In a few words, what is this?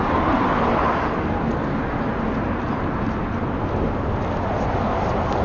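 urban ambience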